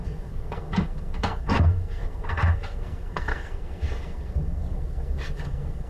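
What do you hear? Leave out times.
Scattered light clicks and knocks of a thin metal hand tool and a small model glow engine being handled against a balsa wood fuselage during engine mounting.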